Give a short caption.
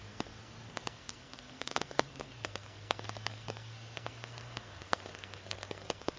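Rain falling steadily.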